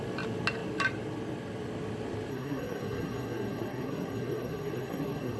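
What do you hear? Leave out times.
Steady mechanical drone of a running fan-type machine in the workshop.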